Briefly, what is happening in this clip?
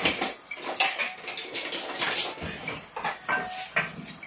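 Dishes and utensils clinking and clattering on a kitchen counter.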